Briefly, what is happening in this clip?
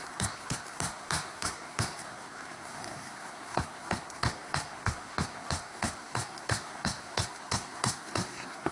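Hand forging with a stone hammer.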